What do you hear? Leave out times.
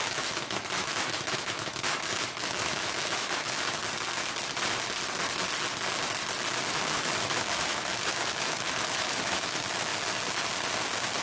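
Diamond Fireworks Mammoth Volcano fountain firework burning.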